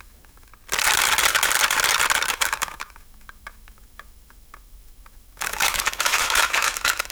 Sound effects > Objects / House appliances
Boneco de plástico articulado - articulated plastic doll
A plastic soldier doll recorded in a professional studio. Shaken, twisted.
toy, childs-toy, plastic